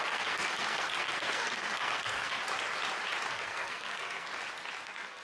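Audience applauding at the end of a live performance, the clapping slowly dying down.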